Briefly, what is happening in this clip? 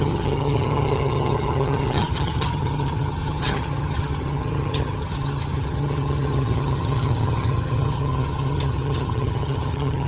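Heavy diesel engine of a working vehicle running steadily.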